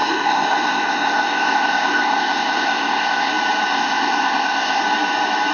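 Hot-air rework station blowing steadily: a hiss of air with a fixed fan whine, cut off abruptly near the end.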